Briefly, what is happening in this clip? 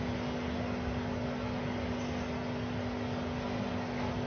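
A steady low hum with two held tones over a hiss.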